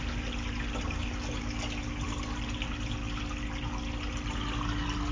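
Water steadily running and trickling in a shallow crab tank, over a constant low pump hum.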